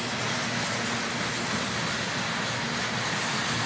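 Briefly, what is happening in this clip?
Freight train of covered hopper cars rolling past over a bridge, a steady rumble of wheels on rail.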